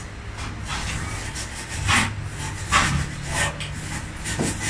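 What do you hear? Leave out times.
Sounds of someone eating by hand.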